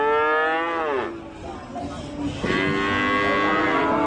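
Cattle mooing: a long moo that drops in pitch as it ends about a second in, then a second long moo starting near the middle and still going at the end.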